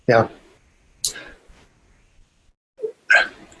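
A man says a quiet "yeah", then small mouth clicks and a short intake of breath before he starts to speak.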